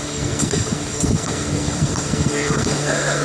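A basketball being dribbled on a hard court: sharp bounces at an even pace, about every three quarters of a second.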